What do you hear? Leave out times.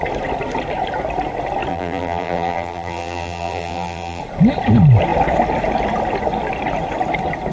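Underwater sound picked up through a camera housing during a scuba dive: a steady muffled wash, with a regulator's breathing on top.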